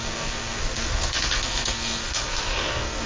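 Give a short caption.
Computer keyboard typing: irregular runs of keystroke clicks with short pauses between words, over a steady hiss.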